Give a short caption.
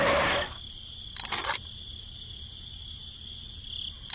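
Small electric motor of a homemade miniature model tractor running in spells, a steady whirring with a faint high whine, falling quiet in between. A few single sharp clicks come in the quiet stretches.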